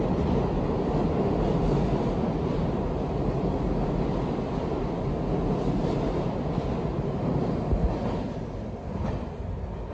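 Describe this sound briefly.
New York City Subway train running past the platform at speed.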